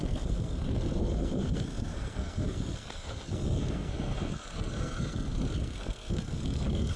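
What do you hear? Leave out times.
Nukeproof Mega 275 enduro mountain bike descending a dirt singletrack: wind buffeting the microphone and tyres rumbling over the trail, with frequent knocks and rattles from the bike over bumps.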